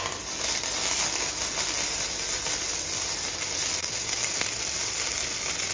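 Gasless flux-cored MIG welding arc from an EENOUR MIG120L 100 V semi-automatic welder, running a bead on 1.6 mm mild steel at about 72 A and 14.7 V. The arc gives a steady hiss that starts at once and stops shortly before the end.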